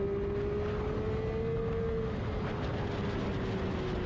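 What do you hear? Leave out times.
A vehicle's engine running hard around a race track.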